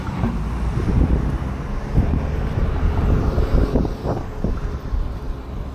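Wind buffeting the microphone in uneven gusts, over street traffic noise.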